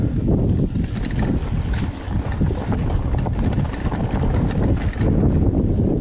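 Mountain bike riding fast over a rutted dirt forest trail, heard from a camera on the handlebars: steady wind buffeting and rumble, with frequent small rattles and knocks as the bike goes over bumps.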